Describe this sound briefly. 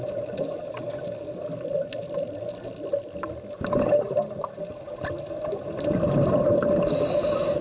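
Scuba diver breathing through a regulator underwater.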